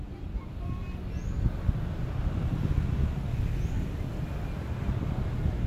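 Distant jet airliner's engines running as it moves along the runway, a low rumble that grows gradually louder, mixed with wind noise. A short high chirp repeats about every two seconds.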